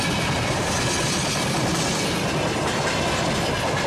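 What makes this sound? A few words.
freight train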